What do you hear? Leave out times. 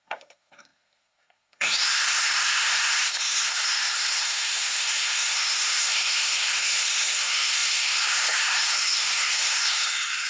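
Handheld circular saw cutting through old wooden floorboards in two long cuts.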